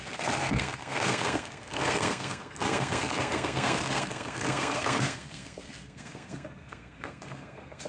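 Clear plastic bag crinkling as it is handled and pulled at, for about five seconds. After that it drops to a few faint rustles.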